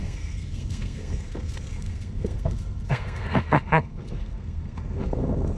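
Steady low rumble of wind and water around a small fishing boat drifting on a bay. A short cluster of three or four sharp pops comes about three seconds in.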